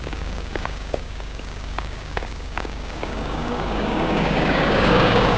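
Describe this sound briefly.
Worn film soundtrack noise: a steady low hum with scattered irregular clicks and crackles.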